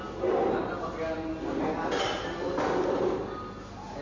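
Short bursts of a person's voice, three of them about a second apart, over a steady background hum.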